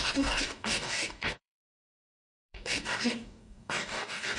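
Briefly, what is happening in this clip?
Chalk writing on a blackboard.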